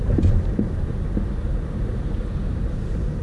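Steady low road rumble heard inside a moving car's cabin at highway speed, from the tyres and engine. A couple of brief bumps come a little under half a second in.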